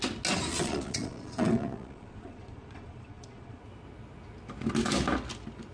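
Wire mesh skimmer scooping boiled chestnuts out of a steel pot and tipping them onto a paper-lined baking tray: short clatters of clicks and knocks at the start, about one and a half seconds in, and a denser one about five seconds in.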